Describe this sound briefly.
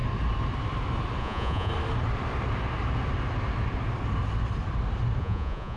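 Steady running noise of a moving passenger train, heard from inside the carriage at an open window.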